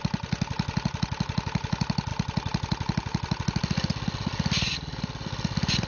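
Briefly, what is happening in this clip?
Bolens garden tractor's single-cylinder Briggs & Stratton engine running steadily on the bench with even firing pulses.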